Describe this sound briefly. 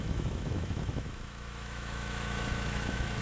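Briggs & Stratton portable generator's single-cylinder overhead-valve engine running steadily at its no-load governed speed, around 3600–3700 rpm. The sound turns rougher and louder for stretches.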